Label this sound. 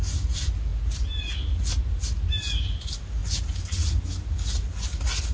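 bird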